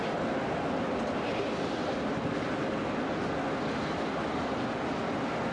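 Loud, steady noise inside a stationary police SUV's cabin: an even hiss with no separate knocks or clicks.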